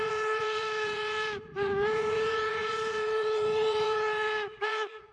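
Steam whistle of the replica Central Pacific No. 119 locomotive blowing on one steady pitch: a long blast of about two seconds, a brief stutter, a second long blast, then a short toot near the end.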